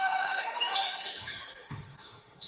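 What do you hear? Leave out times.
Live basketball game in a large gym: the ball bouncing on the hardwood court, with players' and crowd voices.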